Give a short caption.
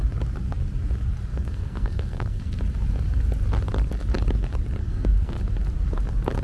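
Monsoon rain falling, with many irregular drop taps close by, over a steady low rumble.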